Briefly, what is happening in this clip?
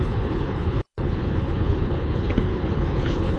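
Steady city traffic noise, a low, even rumble from the streets below, heard through an outdoor webcam's microphone.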